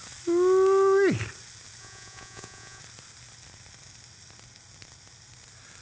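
Steak searing in hot fat in a stainless-steel pan, held on its edge with tongs: a steady sizzle with small spattering crackles. About half a second in, a brief pitched tone, louder than the sizzle, sounds for under a second and drops in pitch as it ends.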